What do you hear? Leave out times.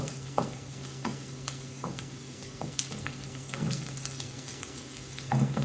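A wooden spoon stirring diced onions and carrots as they fry in oil in a ceramic-coated frying pan: irregular scrapes and knocks against the pan over a steady frying hiss.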